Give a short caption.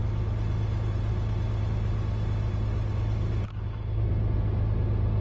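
Oliver 1850 tractor engine running steadily while skidding a log.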